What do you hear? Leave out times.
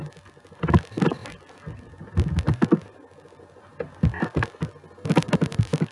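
Computer keyboard keys clicking in short bursts of typing.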